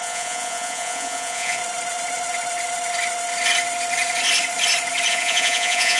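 DIY micro lathe built from a CNC rotary axis turning a brass rod, its drive giving a steady whine. From about three seconds in, the cutting tool scrapes and rasps in uneven bursts as it shaves down the rod's uneven threaded part.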